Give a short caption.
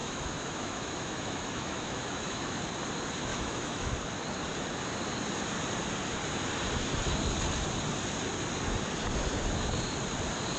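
Whitewater rapids rushing around a kayak, heard up close from the boat with splashing and low buffeting on the microphone. The roar is steady.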